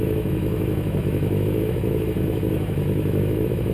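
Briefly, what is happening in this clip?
Car engine idling steadily close by.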